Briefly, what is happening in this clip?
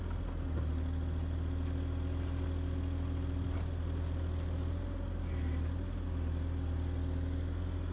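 Mini excavator's diesel engine running steadily under hydraulic load while the bucket digs soil.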